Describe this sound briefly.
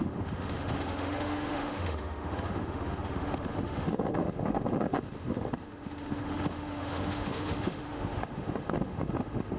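Aprilia Pegaso 650 Strada motorcycle's single-cylinder engine running while the bike is ridden along, its pitch shifting a little with the throttle, with gusts of wind noise buffeting the microphone.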